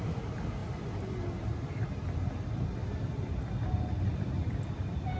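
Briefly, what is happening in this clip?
HTM BN GTL8 tram in the station, with a steady rumble of motors and wheels on the rails.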